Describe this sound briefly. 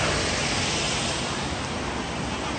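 Busy city street noise: a steady wash of road traffic passing alongside a crowded sidewalk, with faint voices of passers-by mixed in.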